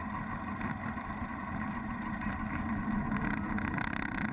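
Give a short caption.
Engine of a 1923 Diatto 20S vintage car running steadily.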